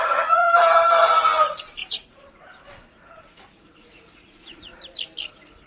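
A rooster crowing: one long, loud pitched call with a brief break that ends about one and a half seconds in. After it come a few faint, short high peeps, from a chick.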